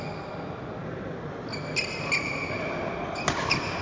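Badminton rally on a wooden indoor court: court shoes squeak on the floor and rackets strike the shuttlecock in a few sharp hits. The loudest hit comes about three and a half seconds in, over the echo of the hall.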